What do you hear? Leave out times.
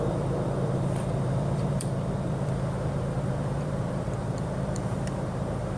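A steady low engine drone, slowly easing off.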